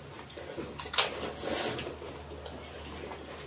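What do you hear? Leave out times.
Pani puri being eaten: crisp puri shells cracked and dipped into bowls of spiced water, giving scattered small splashes, slurps and crunches.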